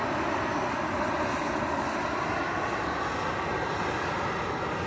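Shrinkfast propane shrink-wrap heat gun burning steadily, its flame played over the plastic film on a pallet's side to shrink and tension it. It makes an even, unbroken noise with a faint hum.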